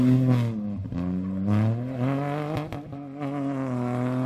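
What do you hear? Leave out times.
A small hatchback rally car's engine revving hard at full throttle as the car races past, its pitch climbing and dropping several times before holding high and steady.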